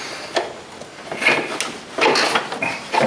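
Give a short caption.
A rubber serpentine belt being worked by hand around an engine's pulleys: irregular rubbing and scraping with light knocks and clicks.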